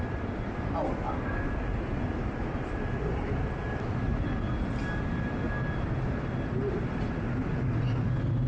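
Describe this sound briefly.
A light rail tram running along a city street.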